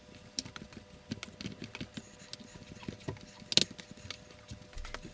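Potato masher pressing steamed potatoes in a stainless steel saucepan: irregular light clicks and taps of the metal masher working the mash and knocking the pan, several a second, with one sharper clank about three and a half seconds in.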